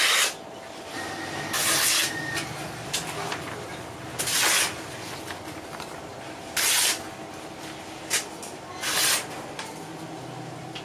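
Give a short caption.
Steel shamshir blade slicing through a sheet of paper in a sharpness test.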